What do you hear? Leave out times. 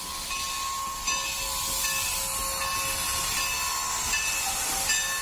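Norfolk & Western No. 475, a 4-8-0 steam locomotive, moving slowly past with its train, with a steady hiss of steam.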